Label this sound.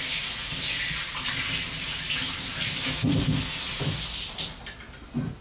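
faucet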